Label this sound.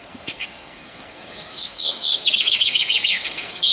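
bird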